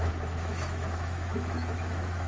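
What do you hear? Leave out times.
Diesel engines running steadily.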